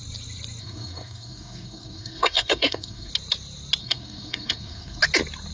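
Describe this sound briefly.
Sharp taps in quick clusters of two to four, a male black francolin pecking at the rock it stands on, over steady high-pitched insect chirring.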